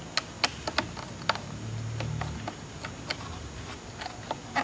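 Light, irregular clicks and taps of fingers pressing a thin cover sheet back down over laptop memory modules, about a dozen small clicks over a faint low hum.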